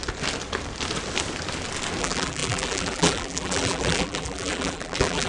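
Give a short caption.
Plastic poly mailer bag crinkling and tearing as it is pulled open by hand.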